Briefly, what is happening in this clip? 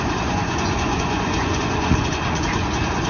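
Heavy engine idling steadily.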